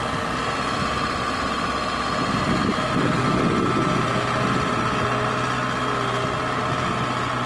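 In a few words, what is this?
combine harvester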